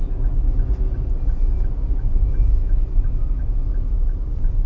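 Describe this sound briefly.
Steady low road and engine rumble inside a moving car's cabin.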